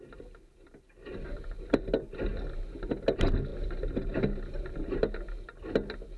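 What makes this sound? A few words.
boat hull water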